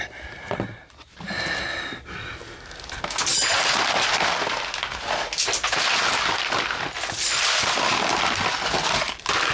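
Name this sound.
scattered grain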